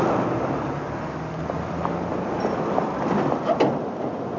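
Commer van's engine idling, with a couple of light knocks about three and a half seconds in.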